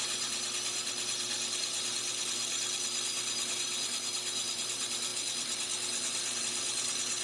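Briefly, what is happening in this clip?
Drill press spinning an abrasive honing disc against a drilled motorcycle brake disc: a loud, steady grinding hiss over a motor hum.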